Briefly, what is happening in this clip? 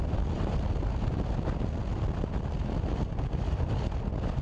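Wind rushing over a motorcycle-mounted camera's microphone at highway speed, a steady loud roar that buries the bike's engine.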